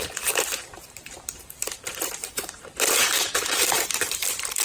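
Wrapping being unwrapped by hand, crinkling and rustling: a few light rustles at first, a pause of about two seconds, then steady crinkling from about three seconds in.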